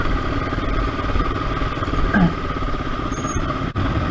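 KTM RC 200's single-cylinder engine running steadily while the bike rides over a rough gravel road, with wind and road rumble mixed in. The sound drops out for an instant about four seconds in.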